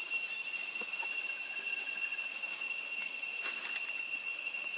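Steady, high-pitched drone of insects in the trees, one unbroken tone with a fainter one above it, with a couple of faint clicks.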